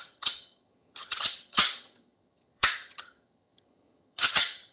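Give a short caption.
WE Glock 19 airsoft gas blowback pistol being reassembled by hand: a series of sharp plastic-and-metal clacks as the slide and slide lock lever are fitted, some with a short sliding rasp as the slide runs on the frame.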